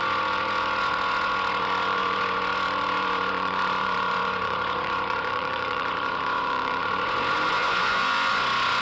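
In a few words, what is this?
outboard motor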